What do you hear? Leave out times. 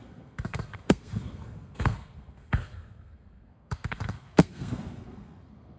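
Fireworks finale barrage: sharp bangs bursting in rapid, irregular succession over a continuous low rumble of booms.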